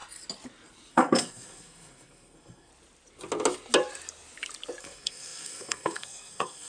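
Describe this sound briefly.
A wooden spoon stirring cherry filling in a stainless steel pot, scraping and knocking irregularly against the pot.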